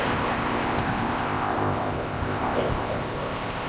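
Road traffic noise from vehicles going by on the street, a steady loud rush with faint voices underneath.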